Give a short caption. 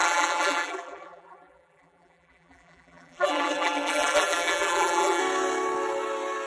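Leslie S5D five-chime air horn, a 1957 tab-back with 277 and 330 bells fitted to sound the same chord as an M5, blown in four blasts: long, short, long, long. Each blast sounds a steady chord and tails off as the air is shut off.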